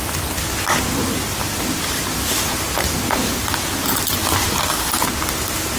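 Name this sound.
watchmaker's tools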